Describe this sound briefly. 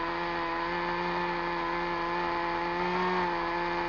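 SH .07 nitro glow two-stroke model engine with a tuned pipe, a converted RC car engine, running an APC 5x3 propeller on a hand-held RC plane.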